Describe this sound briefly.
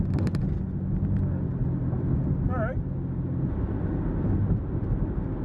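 Steady low road and engine rumble inside a moving car's cabin.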